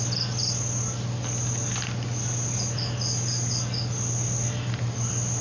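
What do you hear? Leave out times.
Night insects, crickets, chirping.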